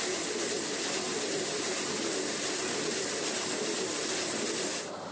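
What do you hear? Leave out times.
Steady mechanical noise of metalworking machinery running.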